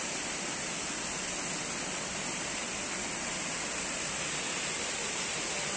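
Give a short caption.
Steady, unbroken rush of running water, even throughout with no changes.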